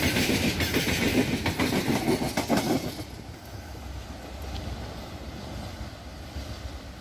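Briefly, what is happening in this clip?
Oil tank wagons of a long goods train rolling past close by, their steel wheels clattering over the rail joints.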